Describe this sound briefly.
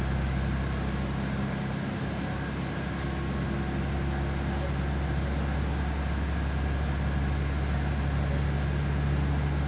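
Diesel railcar running along the line, heard from on board: the steady hum of the engine and running gear.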